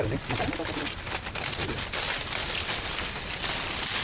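Steady high-pitched insect drone in woodland, with a brief low murmur of a voice near the start.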